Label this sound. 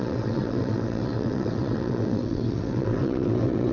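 machine drone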